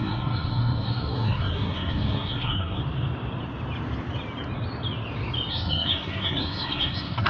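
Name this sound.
fish splashing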